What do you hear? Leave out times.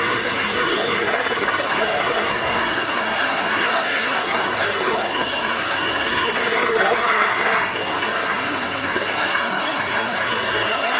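Helicopter hovering overhead with an underslung load of rockfall netting, its rotor and engine noise loud and steady throughout.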